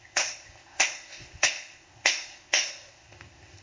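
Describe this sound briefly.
Hammer blows.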